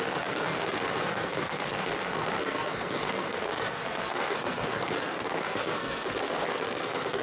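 Aerial fireworks bursting in a continuous barrage: many sharp cracks and crackles overlapping, with no pause.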